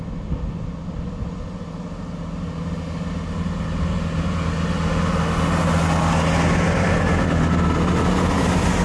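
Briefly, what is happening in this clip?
Class 165 diesel multiple unit passing along the platform: its underfloor diesel engines hum steadily, joined by wheel-on-rail noise. It grows louder as the train draws level and goes by.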